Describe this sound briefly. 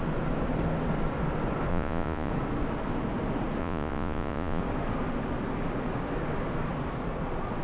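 Jet engines of an Airbus A350-900 (Rolls-Royce Trent XWB) running as it lands and rolls out on the runway.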